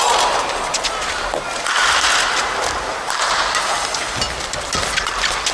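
Badminton rally: sharp cracks of rackets striking the shuttlecock, coming irregularly a second or so apart, with shoes squeaking on the court floor near the end.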